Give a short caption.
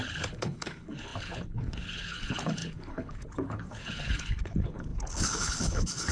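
Water splashing and sloshing around a small fishing boat, with scattered knocks and an uneven, noisy sound.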